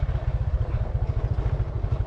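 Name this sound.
motorcycle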